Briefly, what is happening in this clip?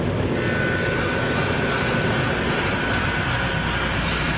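Cherokee SZM-9S nine-motor straight-line glass edging machine running, its wheels grinding and polishing the edge of a glass sheet as it feeds through: a steady machine noise.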